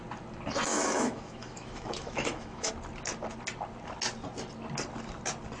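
A person slurps a mouthful of ulmyeon noodles loudly, once, about a second in, then chews wetly with a run of short lip-smacking clicks.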